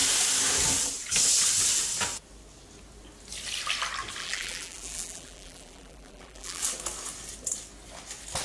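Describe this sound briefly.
Water running from a tap in two long spells.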